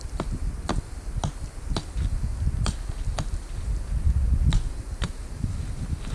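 Dry twigs snapping off a dead tree by hand, a sharp crack every half second or so in short runs, over low wind rumble on the microphone.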